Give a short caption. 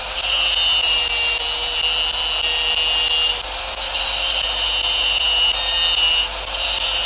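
Handheld angle grinder with a cut-off disc running steadily and cutting into a small metal sewing-machine presser foot.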